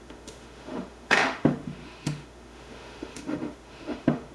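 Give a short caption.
Beretta Pico pistol slide and small parts clicking and knocking as they are handled and fitted together by hand, about eight sharp clicks at irregular intervals.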